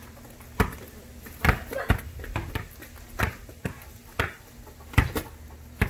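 A basketball dribbled on plastic sport-court tiles: about ten sharp bounces, one every half second to second, starting about half a second in.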